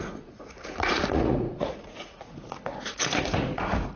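A white cardboard box being handled and opened by hand: irregular scrapes, clicks and rustles of cardboard, loudest about a second in.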